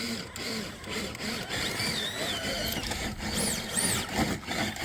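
Electric motor and gearing of an RC rock-crawler truck whining in short throttle bursts, the pitch rising and falling with each burst.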